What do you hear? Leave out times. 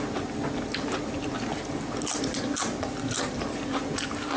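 A person biting and chewing raw green onion stalks.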